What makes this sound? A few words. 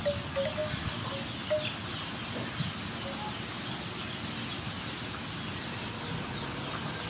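cooking pot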